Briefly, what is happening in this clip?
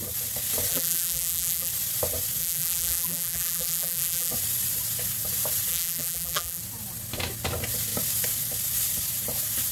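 Sliced onion and garlic sizzling in olive oil in a stone-coated wok, stirred with a wooden spatula that scrapes and taps against the pan at irregular moments.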